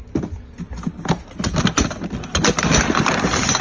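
Hard plastic Ridgid tool box being handled: a quick run of clicks, knocks and rattles, busiest in the second half.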